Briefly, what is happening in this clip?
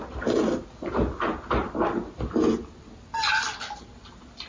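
A wine taster draws air through a mouthful of red wine in a quick run of short slurping, gurgling strokes.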